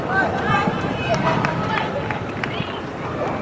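Distant voices calling and shouting across an outdoor soccer field over steady open-air background noise, with a few short knocks about halfway through.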